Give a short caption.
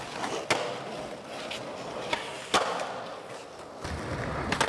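Skateboard wheels rolling on concrete, with sharp clacks of the board hitting the ground.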